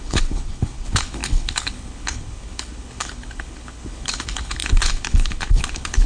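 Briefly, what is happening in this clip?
Screwdriver turning the terminal screw of a replacement plastic electrical plug while fingers handle the plug, making small irregular clicks and ticks in clusters.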